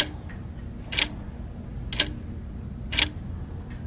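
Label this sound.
clock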